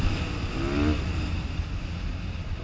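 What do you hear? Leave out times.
Off-road motorcycle engine heard from on board, revving up and easing off again and again as the rider accelerates along the course and slows for corners, over a steady wind rumble on the microphone.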